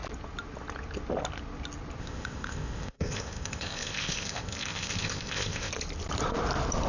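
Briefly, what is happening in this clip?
Close-miked ASMR eating.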